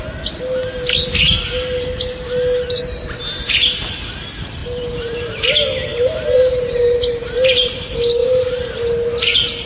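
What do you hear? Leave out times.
Wild birds calling.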